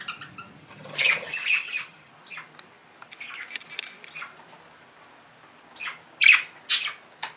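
Budgerigars chirping and chattering in short, scattered calls, the loudest ones near the end.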